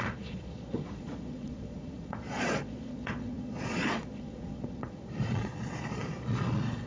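Chalk on a blackboard: sharp taps as the chalk strikes the board, loudest twice right at the start, and two long scraping strokes as straight lines are drawn.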